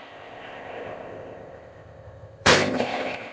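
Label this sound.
rifle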